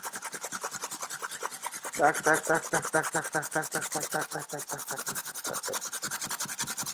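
A fresh green apple being grated on the fine side of a metal box grater: a steady run of quick, even rasping strokes as the apple is rubbed up and down the blades into a bowl.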